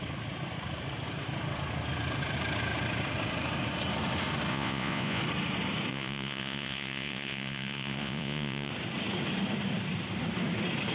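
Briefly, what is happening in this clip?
A diesel-hauled passenger train passing close by.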